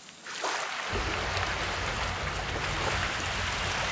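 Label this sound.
ocean waves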